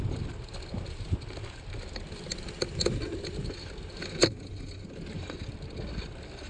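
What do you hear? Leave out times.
Bicycle riding over a grass path and onto a paved driveway: a continuous low rumble with irregular knocks and rattles from the bumps.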